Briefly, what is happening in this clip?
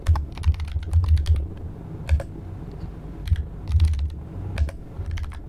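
Typing on a computer keyboard: irregular key clicks in quick runs.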